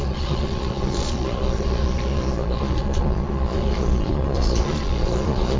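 Passenger train running at speed, heard from inside the carriage: a steady low rumble with a faint, even tone above it.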